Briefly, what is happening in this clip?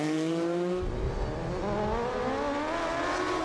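Engines of sport motorcycles and cars accelerating hard past, several in turn, each climbing in pitch through the gears and falling away as it passes.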